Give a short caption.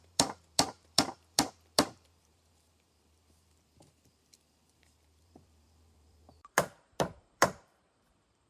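A hand tool striking the wooden rungs of a log ladder.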